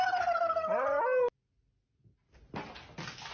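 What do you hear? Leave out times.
A dog howling.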